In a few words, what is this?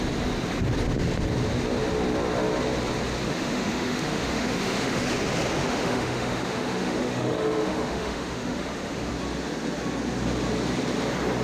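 ocean surf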